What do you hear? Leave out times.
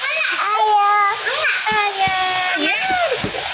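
Steady rain falling, a constant hiss.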